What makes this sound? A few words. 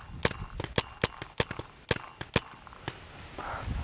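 paintball marker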